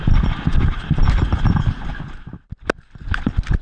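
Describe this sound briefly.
A Gordon Setter's paws thudding in a quick, uneven rhythm on wet sand as she runs, picked up close by a camera strapped to her collar, which jolts with each stride.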